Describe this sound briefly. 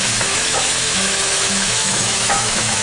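Chopped thick-sliced bacon sizzling steadily in a hot Lodge Blacklock 12-inch cast iron skillet while a spatula stirs the pieces around.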